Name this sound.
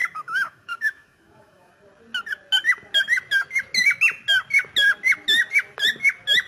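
cockatiel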